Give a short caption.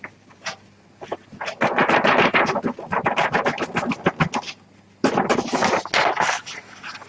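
Paper rustling and crinkling as a sheet is folded and tipped to pour red embossing powder back into a small jar, with scattered taps and clicks from handling the jar and its lid.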